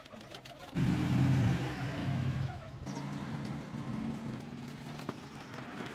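A motor vehicle engine running, which starts suddenly about half a second in, is loudest for a second or two, then carries on more quietly.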